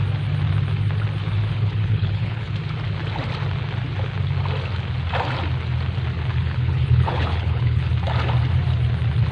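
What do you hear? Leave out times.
Water splashing as a swimmer kicks his legs hard at the lake surface to drive fish toward a hand net.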